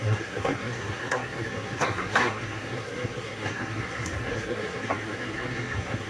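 Wooden spatula stirring and mashing thick cooked chana dal in an aluminium pressure cooker, with a few short knocks of the spatula against the pot, over a steady low rumble.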